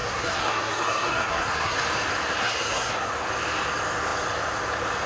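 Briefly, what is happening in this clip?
John Deere combine running under harvest load as it cuts grain and drives past: a steady mechanical drone of engine and threshing.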